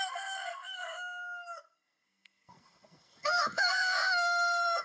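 Two roosters crowing one after the other. The first crow fills the first two seconds and ends on a long held note; after a short pause a second, louder crow comes about three and a half seconds in, also ending on a long held note.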